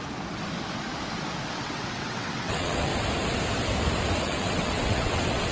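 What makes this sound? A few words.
creek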